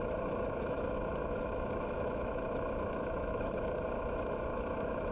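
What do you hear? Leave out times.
Freshly overhauled motorcycle engine running steadily at cruising speed on a long test run, with one steady strong note over the hum of road and wind noise, echoing inside a road tunnel.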